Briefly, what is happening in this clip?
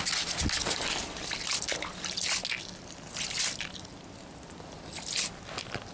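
Ice scoop skimming slush and ice shavings out of a freshly drilled ice-fishing hole: wet scraping, sloshing and dripping in irregular strokes.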